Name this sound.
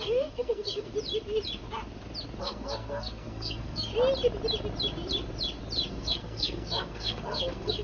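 chicken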